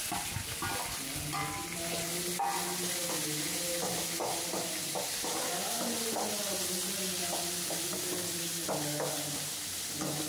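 Chopped vegetables (beans, carrot, capsicum, small onion) sizzling as they fry in a hot metal kadai, stirred with a spatula that scrapes and taps against the pan. The sizzle starts as they are tipped into the oil.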